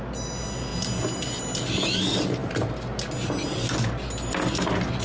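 A toy RC car's electric motor whines as it drives across a wooden desk. Light plastic 3D-printed parts click and clatter as it knocks them over, with the sharpest knocks shortly before and after the four-second mark.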